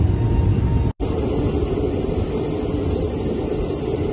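Steady drone of an Embraer KC-390 transport in flight, heard inside its cargo hold. About a second in it cuts off abruptly and gives way to a steady, hissier aircraft noise heard from outside the plane.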